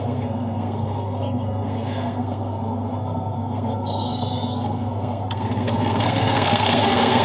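Motor-driven sewing machine running steadily as it stitches hand-guided embroidery in a hooped fabric, with a constant low motor hum; it gets louder about five and a half seconds in.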